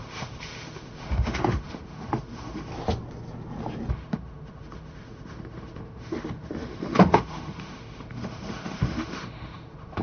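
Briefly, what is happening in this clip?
Irregular knocks, taps and rustles of a cardboard trading-card case and other items being handled and moved on a table.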